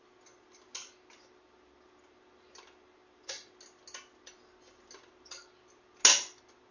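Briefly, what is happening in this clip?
Rice cooker's cook switch lever and spring-loaded thermostat sensor being pressed again and again, about ten sharp plastic clicks at uneven intervals.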